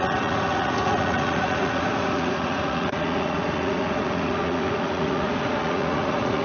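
Schaublin 52 milling machine running, its cutter milling a pocket in a metal part: a steady machine hum with several held tones over a rough cutting noise.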